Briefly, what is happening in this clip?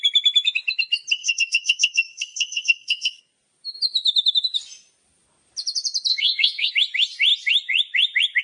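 White-rumped shama (murai batu) giving loud kretekan rattling calls: fast series of repeated notes that slide down in pitch, broken by short pauses.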